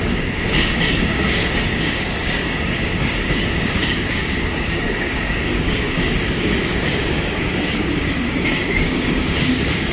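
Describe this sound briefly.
Freight wagons of a coal-dust train rolling through, their wheels clacking over rail joints under a steady heavy rumble, with a thin steady squeal from the wheels.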